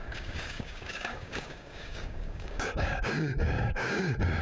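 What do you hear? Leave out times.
Short voice calls with gaps between them.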